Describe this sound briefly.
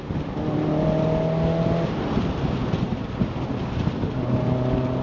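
BBR GTi Super 185–tuned Mazda MX-5 NC's four-cylinder engine accelerating through the gears, its pitch climbing in each gear and dropping at the shifts, several times over, above heavy wind and road rumble.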